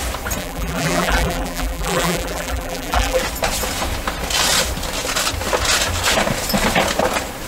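Irregular clicks, knocks and rustles of someone rummaging through fishing tackle for a hook.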